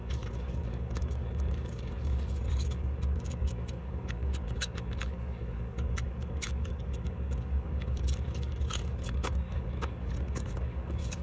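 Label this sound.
plastic parts handling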